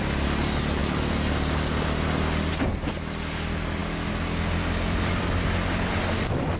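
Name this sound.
go-kart engine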